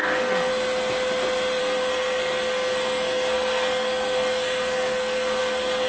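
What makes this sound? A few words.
cat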